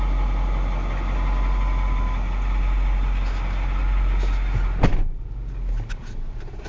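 Ford 6.4 Powerstroke V8 diesel idling just after a restart on new fuel filters. A sharp knock comes about four and a half seconds in, and the engine then dies away and stops: a stall that the owner puts down to the fuel, with air still in the fuel line after the filter change.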